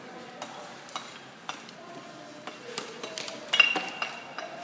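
Bricklayers' steel trowels tapping and clinking against bricks and concrete blocks, scattered sharp clicks at irregular times, with one louder ringing clink about four seconds in.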